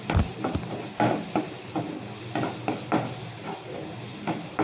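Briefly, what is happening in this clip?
Wooden spatula stirring chopped capsicum and onion in a nonstick frying pan, making irregular scrapes and taps against the pan, over a faint sizzle of the vegetables frying in oil.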